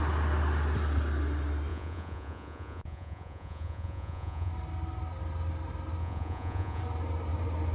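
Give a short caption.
Passenger coaches rolling past on the track with a steady low rumble.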